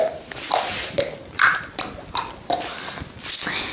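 Footsteps on a tiled floor: about eight short, sharp steps, roughly two a second, with a longer gap before the last.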